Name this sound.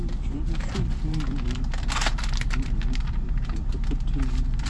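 plastic packaging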